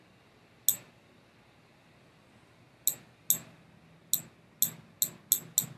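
Computer mouse clicking as drawing strokes are made: about nine short, sharp clicks, a single one about a second in, then a run that comes faster toward the end.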